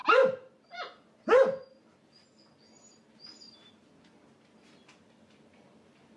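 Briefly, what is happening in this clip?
Siberian husky puppy yapping.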